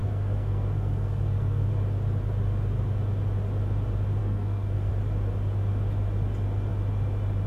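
Steady low hum and rumble inside a Yamagata Shinkansen Tsubasa passenger car as the train rolls slowly into its terminal platform.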